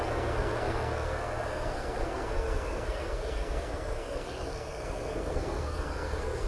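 Engine of a single-engine crop-spraying airplane droning steadily as it flies low past, a little quieter near the middle.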